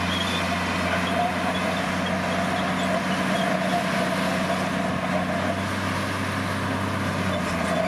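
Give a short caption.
Komatsu D60P bulldozer's diesel engine running steadily under load as the blade pushes a pile of soil, its note shifting slightly a few times.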